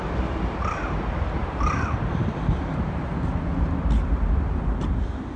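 A crow cawing three times, about one call a second, at the start, over a steady low rumble.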